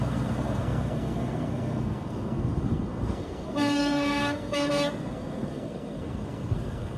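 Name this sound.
semi truck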